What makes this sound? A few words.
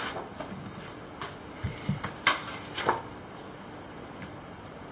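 paper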